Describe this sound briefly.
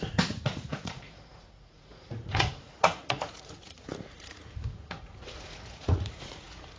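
Hands rubbing and kneading foam-covered bare skin during a massage, a dense run of wet squishing and small smacking crackles.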